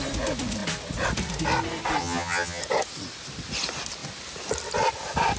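A Cane Corso panting in quick, rhythmic breaths, about two a second, clearest in the second half.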